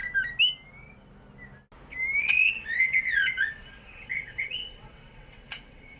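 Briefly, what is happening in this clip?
White-rumped shama (murai batu) singing.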